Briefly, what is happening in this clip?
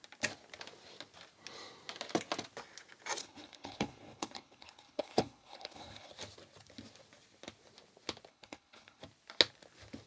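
Handling noise from a 1970s Commodore SR6140 calculator and its leather pouch: irregular clicks of its keys being pressed.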